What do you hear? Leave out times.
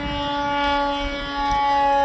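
Model aircraft motor and propeller of a radio-controlled Curtiss Pusher scale biplane in flight, a steady whining drone.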